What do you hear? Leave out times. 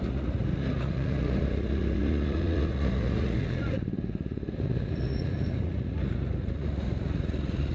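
Motorcycle engine running while riding in traffic.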